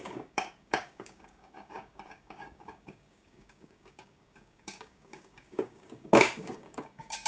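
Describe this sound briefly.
Hard plastic knocks and clicks as the casing of a Dyson cylinder vacuum is handled while its wheel covers are unscrewed and lifted off. They come in irregular clusters with quiet gaps between.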